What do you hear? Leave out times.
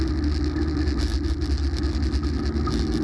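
Race car engine heard from inside the cockpit, running loud and steady under way.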